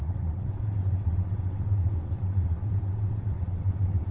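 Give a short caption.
Steady low rumble of outdoor city ambience with distant traffic.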